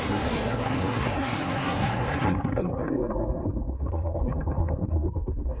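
Onboard-camera sound of a Skywalker FPV foam plane's electric motor and propeller holding a steady whine under heavy wind rush. About two seconds in, it cuts off with a splash as the plane crashes into the lake. This is followed by muffled gurgling and sloshing of water around the submerged camera.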